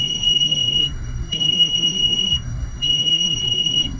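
Arcom Navigator Plus leakage meter sounding three consecutive high-pitched beeps, each about a second long and about a second and a half apart. The three beeps are its buffer alert: a buffer issue, with Wi-Fi or server connection lost and leakage data being stored, that needs attention before data is lost.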